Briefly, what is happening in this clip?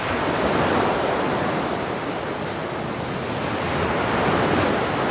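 Rushing, wind-like noise with no tones.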